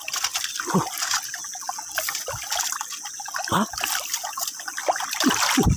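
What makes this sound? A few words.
water splashing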